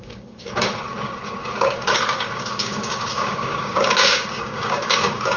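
Refrigerator door ice dispenser dropping ice cubes into a plastic bowl, an irregular clatter with louder bursts about one, two and four seconds in.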